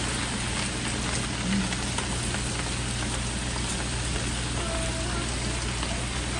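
Shredded cabbage frying in bacon grease in a skillet: a steady sizzle as it cooks down, stirred with a wooden spatula.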